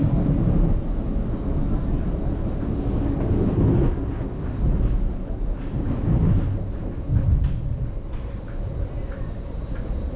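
Inside a Caltrain Stadler KISS electric multiple-unit train in motion: a steady low running rumble of wheels on the rails, with a few brief knocks.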